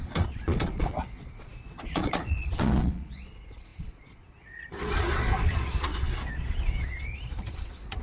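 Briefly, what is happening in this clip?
Clanks and knocks of an aluminium ladder being pulled out, handled and set against a truck camper's metal body.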